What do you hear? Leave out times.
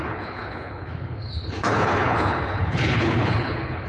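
Squash practice rally.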